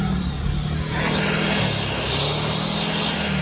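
Off-road 4x4 engine under load, its revs rising and falling, with a rushing hiss that comes in about one and a half seconds in.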